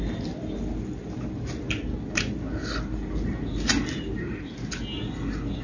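Close-up eating sounds: scattered sharp clicks and smacks of mouth and fingers over rice and fried fish, eaten by hand, the strongest about three and a half seconds in, over a steady low hum.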